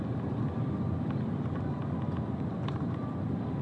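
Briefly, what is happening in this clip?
Heavy truck driving at steady cruising speed: a constant low engine and road rumble with faint steady tones over it. It is broken now and then by short, sharp clicks or knocks, about half a dozen of them.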